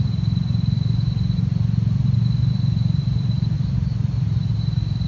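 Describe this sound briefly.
An insect trilling steadily on one high note over a low, steady rumble.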